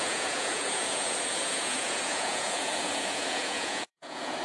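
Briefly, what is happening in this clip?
Long passenger train passing behind an EP07 electric locomotive.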